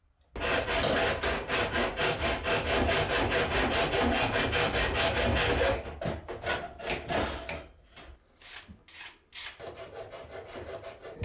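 A hacksaw cutting metal tile trim in a plastic mitre box. Fast, even back-and-forth strokes run for about five seconds, then give way to slower, lighter strokes as the cut is finished.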